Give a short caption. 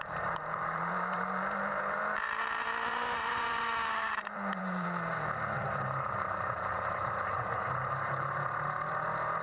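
Onboard sound of a 2001 Yamaha YZF-R1's inline-four engine at track speed.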